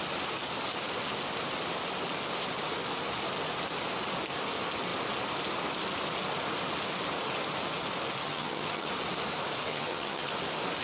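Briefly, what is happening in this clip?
Heavy rain falling steadily: a dense, even hiss, brightest in the high frequencies.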